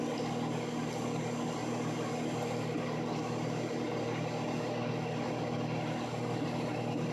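Microwave oven running with a steady hum, and no popping from the popcorn kernels inside; a single sharp click near the end.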